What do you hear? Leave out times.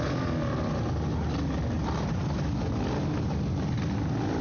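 A group of cruiser motorcycles riding slowly past in a pack, engines rumbling with rising and falling throttle.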